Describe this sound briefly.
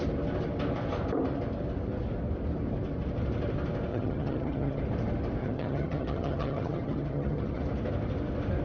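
A machine running with a steady drone throughout.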